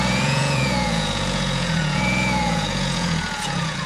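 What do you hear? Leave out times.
Three-cylinder turbodiesel car engine held above idle and revved up and back down in three swells, running on without cutting out now that its injectors have been repaired.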